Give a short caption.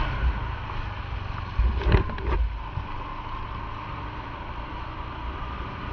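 Motorcycle riding along.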